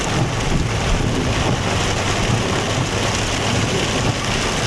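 Heavy rain hitting a car's roof and windshield, heard from inside the cabin, over the steady low noise of the car driving. The sound is loud and even throughout.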